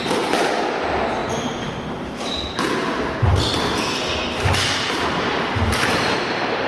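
Squash rally: the ball cracking off rackets and walls, with heavy thuds of the players' footwork on the wooden court floor and short squeaks of court shoes.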